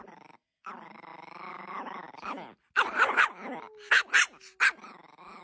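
Chihuahua growling and grumbling in long drawn-out stretches, breaking into several sharp yaps about halfway through: a small dog protesting at having her stick taken away.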